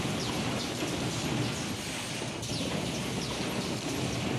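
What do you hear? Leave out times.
Steady din of factory assembly-line machinery, with many short, high squeaks falling in pitch over it.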